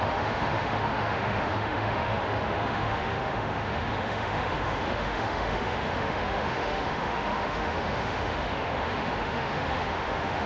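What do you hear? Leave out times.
Steady hiss of traffic on a rain-wet expressway, tyres on wet pavement mixed with the rain.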